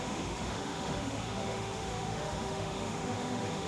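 Steady machine hum holding several constant tones, with faint background voices mixed in.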